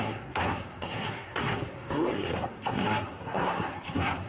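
Wooden spatula stirring dry sago pearls in a metal frying pan as they are lightly roasted. The pearls rattle and scrape against the pan in strokes about twice a second.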